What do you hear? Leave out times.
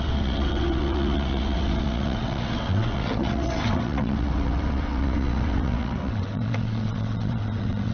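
2017 Case TV380 compact track loader's 90 hp diesel engine running as it drives.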